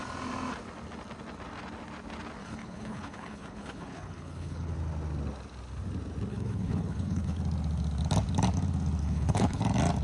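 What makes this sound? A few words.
ATV engine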